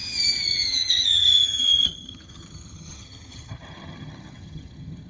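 Chariot of Fire consumer novelty firework whistling: a loud, high whistle that starts suddenly, slides slowly down in pitch for about two seconds and cuts off, leaving a faint hiss.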